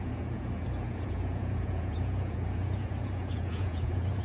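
Steady low rumble of outdoor background noise, with a few short, high bird chirps near the start, about a second in and near the end.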